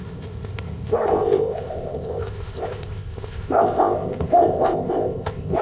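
A dog barking: one drawn-out call about a second in, then a quick run of short barks in the second half.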